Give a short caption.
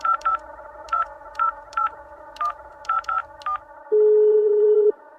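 A number being dialed on a touch-tone telephone: ten short dialing beeps in groups of three, three and four.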